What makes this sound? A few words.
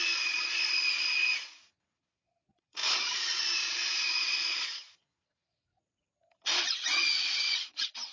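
power drill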